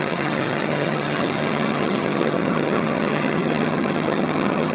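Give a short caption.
RAF Aérospatiale SA 330 Puma, a twin-turbine helicopter, flying in and coming down to a low hover. The rotors beat steadily and a high turbine whine runs over them.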